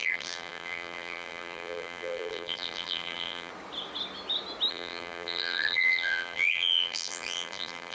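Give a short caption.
Birdsong.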